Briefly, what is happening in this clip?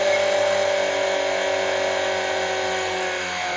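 Electric 450-size RC helicopter (Rotorscale AS-350) running at head speed: a steady whine of its electric motor, gears and rotor.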